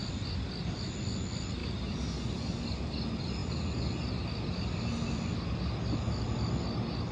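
Night insect chorus: a rapid, even high pulsing of about five chirps a second, with a higher drawn-out trill of about half a second repeating roughly every second, over a steady low background rumble.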